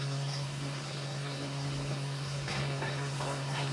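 Whole spices frying gently in hot oil in an aluminium pressure cooker, a soft steady sizzle over a low steady hum, with a few light knocks of a utensil against metal near the end.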